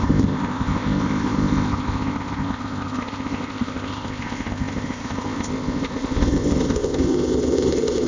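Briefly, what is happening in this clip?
A minibike's 212cc single-cylinder four-stroke engine running under load while being ridden.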